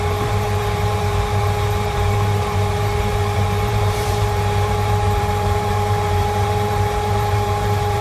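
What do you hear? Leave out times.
Siemens Synchropower vacuum cleaner running steadily, its wand nozzle sucking at a fur foxtail on the floor, with a steady motor whine over the airflow rush.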